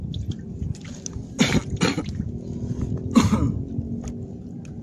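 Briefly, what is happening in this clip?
A man coughing.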